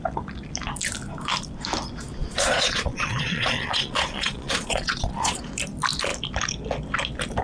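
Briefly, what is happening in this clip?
Close-miked biting and chewing of a Korean corn dog with a crunchy fried crust.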